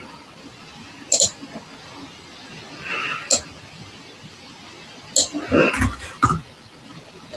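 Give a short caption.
Computer mouse and keyboard clicks while working in 3D software: a handful of sharp single clicks at irregular intervals.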